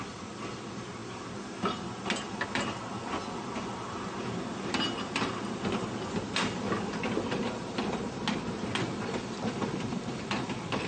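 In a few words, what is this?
steam train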